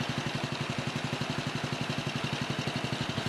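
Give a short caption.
Motorcycle engine running at low revs as the bike rolls slowly, with a fast, even beat of firing pulses.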